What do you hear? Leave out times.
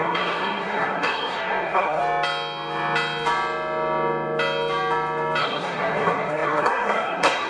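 A concerto of six church bells tuned to D, cast by the Picasso foundry, struck by hand in the Ligurian 'a ducale' style: the clappers are pulled against the fixed bells in a rapid, continuous pattern.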